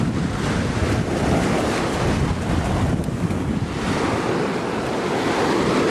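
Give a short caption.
Ocean surf breaking on a beach.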